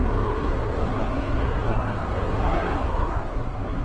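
Single-cylinder engine of a KTM 390 Adventure motorcycle running at low speed on a dirt road, with a wider rush of truck and road noise swelling around the middle as it passes a parked truck.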